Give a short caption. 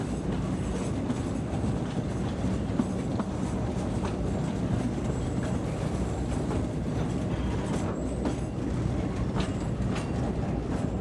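Narrow-gauge railway carriage running along the track, a steady rumble with frequent clicks from the wheels over the rails.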